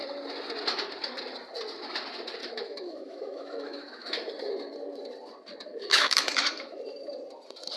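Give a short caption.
Caged high-flyer pigeons cooing almost continuously in low, rolling, overlapping calls.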